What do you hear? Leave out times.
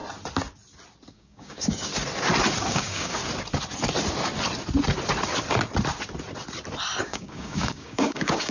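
Cardboard mailer box being torn open and handled by hand: a quick series of rips, crackles and taps from the card and tape.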